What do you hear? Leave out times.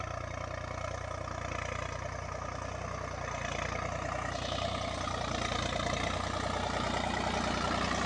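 Eicher 485 tractor's three-cylinder diesel engine running steadily while it pulls a tine cultivator through the soil.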